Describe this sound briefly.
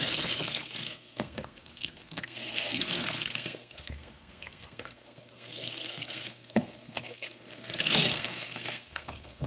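Wet foam sponges being squeezed and rinsed by hand in a basin of soapy water.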